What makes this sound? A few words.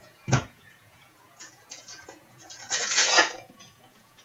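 card pack wrapper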